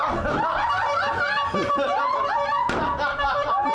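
Excited voices and laughter, over a steady high tone in the background, with a single sharp thump about three seconds in.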